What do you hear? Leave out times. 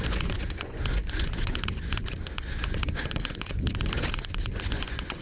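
Downhill mountain bike riding fast over a rough dirt and rock trail: wind buffeting the bike-mounted camera's microphone with a heavy rumble, under a constant rapid clatter and crackle of the tyres, chain and frame over the rough ground.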